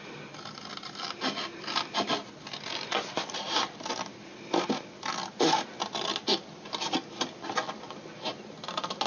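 Scissors cutting through card: a run of short, irregular snips with a light scratching of the card between them.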